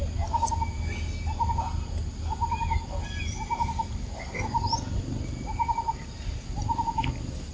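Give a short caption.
Outdoor forest ambience.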